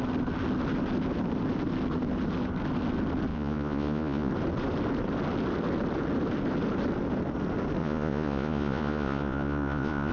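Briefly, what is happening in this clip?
Sport motorcycle riding at speed, with heavy wind noise on the microphone over the engine note. The engine's pitch drifts gently up and down with the throttle.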